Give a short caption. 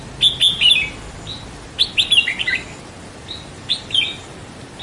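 Caged red-whiskered bulbul calling over and over.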